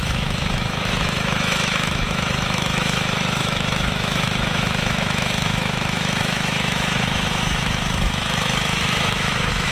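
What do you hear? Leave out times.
Small engines of walk-behind greens mowers running steadily.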